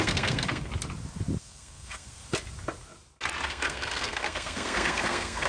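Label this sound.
dry ice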